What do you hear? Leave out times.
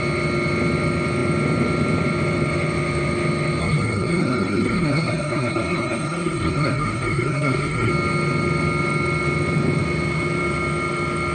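Aircraft engine noise heard from inside the cabin: a steady, loud drone with constant high-pitched whining tones over a low rumble.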